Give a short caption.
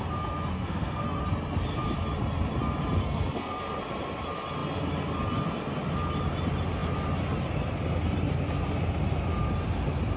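Heavy dump truck's diesel engine running under load while its tipper bed is raised and the soil is dumped, with a warning beeper repeating a high beep again and again until it fades out in the latter part.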